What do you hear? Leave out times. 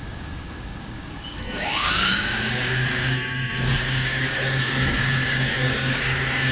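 Four brushless motors of an F450 quadcopter kit.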